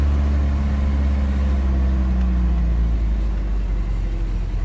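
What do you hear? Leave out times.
Flatbed tow truck's engine heard from inside the cab, pulling away and gathering speed.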